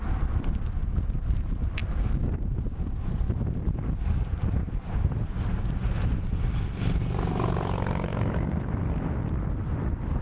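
Wind rumbling on the microphone of a moving bicycle, steady and loud throughout. A car's engine and tyres can be heard passing near the end.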